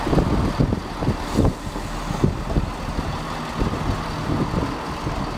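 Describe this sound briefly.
Class 170 Turbostar diesel multiple unit passing close by: a rumble of engines and wheels on the rails.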